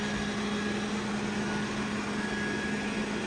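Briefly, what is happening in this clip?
Xiaomi Vacuum Mop Pro 2 Plus robot vacuum running at standard suction while sweeping and mopping a tiled floor: a steady motor hum with fan whir.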